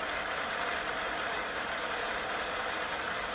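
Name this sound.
static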